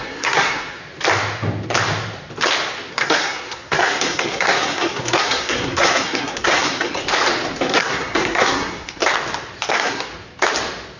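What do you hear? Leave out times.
Tap dancing.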